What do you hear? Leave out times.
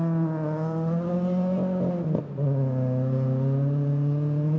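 Classic rally car engine revving hard, its pitch climbing and falling as it goes through the gears.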